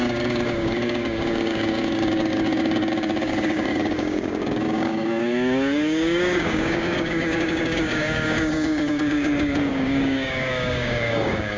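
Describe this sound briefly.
Yamaha YZ85's two-stroke single-cylinder engine running under way, loud. Its pitch holds steady for long stretches and climbs and drops as the throttle is worked.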